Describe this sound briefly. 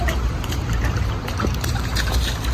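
A toddler's shoes splashing and stamping through a shallow rain puddle on asphalt, with water sloshing.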